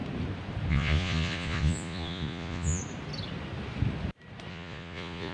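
A metal spatula scraping and knocking in a steel wok as a sticky tamarind and rice-flour mixture is stirred, with a few bird chirps. The sound cuts out sharply a little after four seconds.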